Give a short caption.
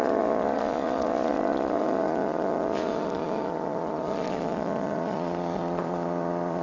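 KitchenAid KF8 super-automatic espresso machine's pump running while espresso pours from its twin spouts into two cups.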